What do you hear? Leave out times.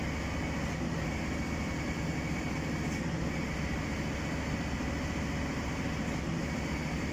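Passenger train running along the track, heard from inside the carriage: a steady rolling rumble with a constant low hum.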